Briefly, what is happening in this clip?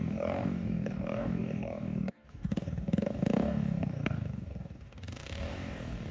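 Bajaj Platina single-cylinder motorcycle engine revved again and again through its exhaust, rising and falling in pitch.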